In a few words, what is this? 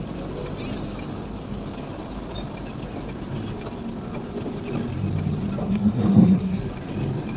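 vehicle engine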